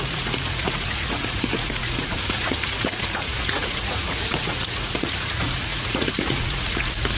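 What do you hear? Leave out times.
Steady rain falling, with many individual drops ticking on a surface over a low rumble.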